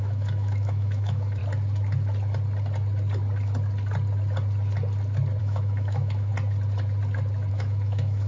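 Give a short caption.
1961 Hoover Keymatic 3224 front-loading washing machine running a wash, with a steady low motor hum and water and laundry sloshing in the turning drum.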